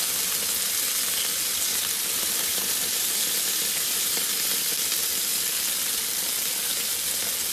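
Chicken kabab skewers frying on a hot flat tawa griddle: a steady sizzle.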